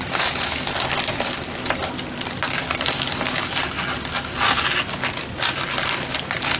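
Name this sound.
wax paper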